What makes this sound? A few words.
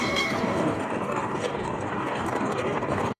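water splashing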